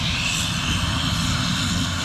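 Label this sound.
turboprop airplane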